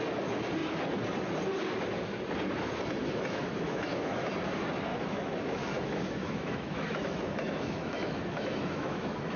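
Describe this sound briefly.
Freight train's tank cars and covered hopper cars rolling past close by, a steady loud rumble with the steel wheels clicking over the rail joints.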